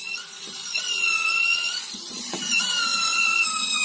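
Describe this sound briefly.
Small quarter-inch router running at high speed while cutting, a high whine whose pitch dips and recovers again and again as the bit bites into the wood and the motor slows under load.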